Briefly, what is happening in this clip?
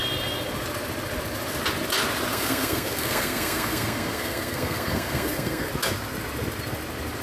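Motorcycle engine running steadily at low speed, with wind noise on the microphone.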